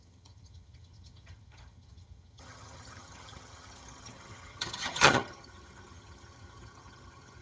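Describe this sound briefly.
A few light metal clinks from a deep-fryer's wire basket.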